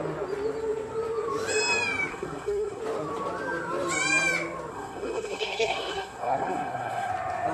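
Goats bleating in a shed: two long, wavering bleats about two and four seconds in, and a weaker one near six seconds.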